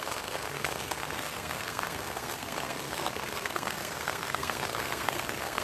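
Stormwater gushing out of a drain outlet into a flooded concrete channel while heavy rain falls, making a steady rushing hiss.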